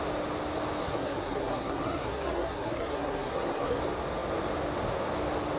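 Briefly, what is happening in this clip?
Ripcord by iFly vertical wind tunnel running: a loud, steady rush of air with a constant low fan hum and a thin high whine.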